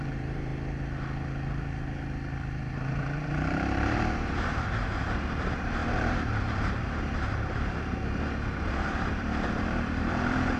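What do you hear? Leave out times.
Yamaha Ténéré 700's parallel-twin engine running steadily under way over an off-road track.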